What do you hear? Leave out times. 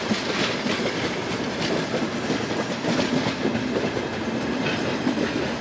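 Freight train of open-top wagons rolling past, the wheels clicking rhythmically over rail joints over a steady rumble and rattle.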